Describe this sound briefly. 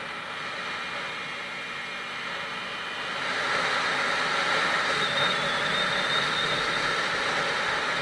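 Motorcycle riding at road speed, heard from an action camera on the bike: the engine runs under a steady rush of wind on the microphone.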